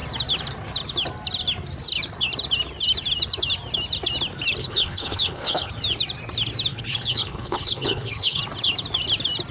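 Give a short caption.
A group of baby chicks and ducklings peeping nonstop: many overlapping high-pitched peeps, each falling in pitch, with a few faint clicks beneath.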